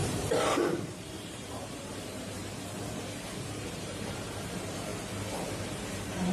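Steady hiss of room noise during quiet eating by hand from a steel plate, with one short, loud burst of noise about half a second in.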